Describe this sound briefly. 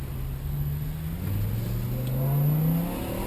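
BMW M6's naturally aspirated 5.0-litre V10 accelerating hard under full throttle, heard from inside the cabin.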